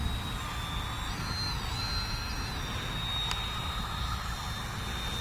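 Electric brushless motor and propeller of a Flite Test Freedom Fox RC plane whining steadily in flight. The pitch rises about a second in and settles back a second later as the throttle changes. A low rumble runs underneath.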